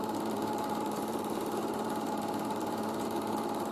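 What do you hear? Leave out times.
Super 8 film projector running steadily, a constant mechanical whirr and clatter from its motor and film transport with a fixed hum.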